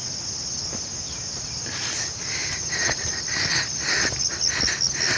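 A steady, high-pitched insect chorus. From about two seconds in, it is joined by soft footsteps on a muddy dirt trail, roughly two steps a second.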